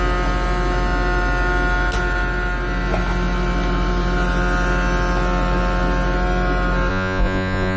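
Steady electrical hum with several steady whining tones from a homemade 8-volt motor-driven generator circuit running, with a faint click about one and a half seconds in.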